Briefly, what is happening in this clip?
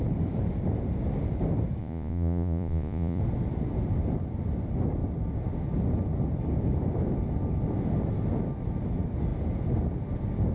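Wind buffeting the microphone of a camera flying with a paraglider: a loud, steady, low rush of air without breaks.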